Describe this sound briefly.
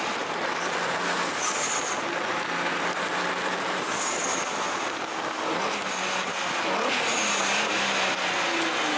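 Twin-turbo 3.8 V6 of a G35 coupe drift car, a Genesis Coupe engine swap, revving up and down hard while drifting, with tyres screeching.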